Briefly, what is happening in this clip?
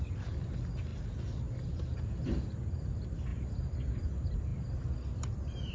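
Steady outdoor garden ambience: insects trilling continuously over a low background rumble, with a few short bird chirps and a couple of faint sharp clicks.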